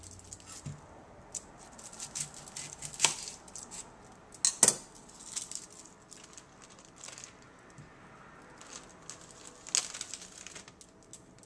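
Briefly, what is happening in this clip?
Kitchen knife cutting bell pepper and red onion on a countertop: scattered sharp knocks of the blade against the surface.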